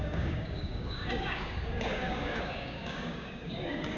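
Pickleball paddles hitting a plastic ball during a rally: three sharp pops about a second apart, echoing in a large gymnasium, over the chatter of players.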